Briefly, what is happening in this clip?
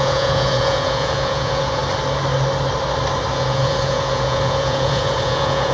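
Combine harvester running steadily while harvesting barley, its engine and threshing machinery making an unbroken drone with a constant whine.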